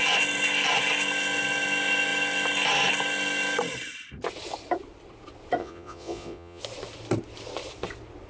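Pillar drill running at about 1000 RPM, a 10.7 mm tap drill cutting down into a clamped metal block, with a steady motor whine. The drill stops about four seconds in, followed by faint clicks and a few light knocks of tools being handled.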